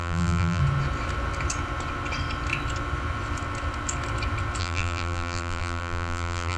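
A cat crunching dry kibble: faint, irregular little clicks, with a steady low hum underneath.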